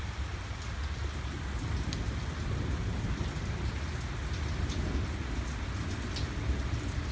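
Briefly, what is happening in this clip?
Heavy rain falling steadily, a dense hiss of rain on wet surfaces with scattered sharp ticks of single drops striking close by.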